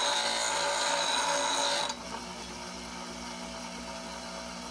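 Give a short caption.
Bench grinder running with a steady pitched whine as an old steel axe head is pressed against the wheel.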